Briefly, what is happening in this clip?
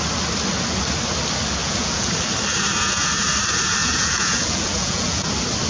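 Steady low outdoor background rumble, with a few brief faint higher sounds now and then.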